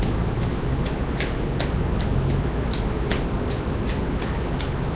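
Three balls juggled in a cascade: each catch in the hands is a short tick, evenly spaced at about three a second, over a steady low hum.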